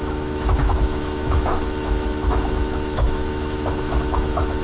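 Computer keyboard being typed on: a run of irregular key clicks, one louder near three seconds in, over a faint steady hum.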